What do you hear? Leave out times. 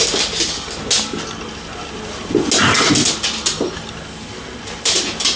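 Two small dogs scuffling over a dog bed: scattered clicks and scrapes of claws on a hard floor and in the bed, in short clusters.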